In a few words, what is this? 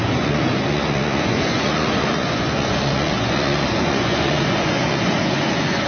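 tank engine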